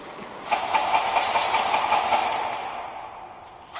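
Heavy metal sliding door rattling and rumbling along its track. It is rolled from about a second in, fading, then set moving again sharply near the end.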